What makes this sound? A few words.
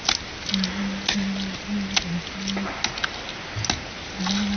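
knocking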